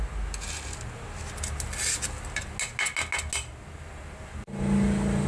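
A perforated metal skimmer tapped about five times in quick succession against the rim of a cobek mortar, knocking fried chillies and shallots off into it. A steady low hum starts near the end.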